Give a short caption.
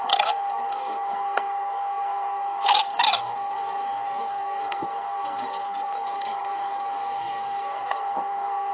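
A steady high whine at one pitch runs throughout.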